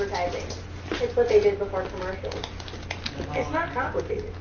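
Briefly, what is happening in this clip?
Plastic packaging crinkling and crackling.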